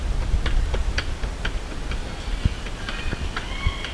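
Footsteps on a hard indoor floor, sharp clicks about two a second over a low rumble. Faint distant voices come in near the end.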